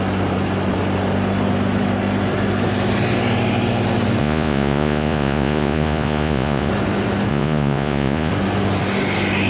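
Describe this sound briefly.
Vehicle engine running at a steady cruising pace, with road and wind noise. A few faint, short higher-pitched sounds come and go.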